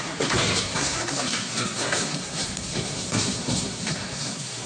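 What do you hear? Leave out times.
A run of irregular thumps and taps.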